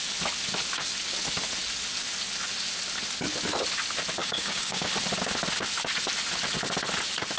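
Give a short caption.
Sausage frying in hot olive oil in a stainless steel pot, a steady sizzle. Over it come frequent sharp, irregular knocks of a knife chopping onion and mushrooms on a cutting board.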